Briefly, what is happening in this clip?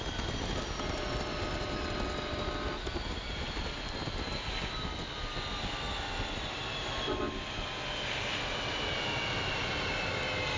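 Jet engine of the Hellfire jet-powered Freightliner semi running on after a drag run, loud and close under the truck. Its turbine whine falls slowly in pitch as the engine spools down.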